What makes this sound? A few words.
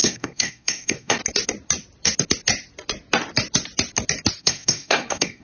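plastic model kit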